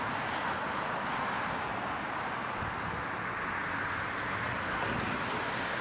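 Steady road-traffic noise, an even roar with no distinct events standing out.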